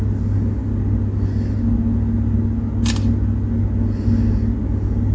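Tablet camera's shutter sound, one short click about three seconds in, as a selfie is taken on the Samsung Galaxy Tab S9+, over a steady low hum.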